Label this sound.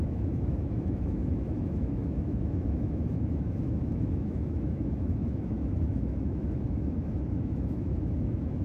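airplane cabin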